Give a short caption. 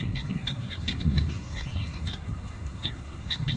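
Outdoor birdsong: short bursts of fast, high trilling over a steady low hum.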